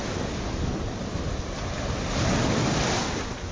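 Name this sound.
ocean waves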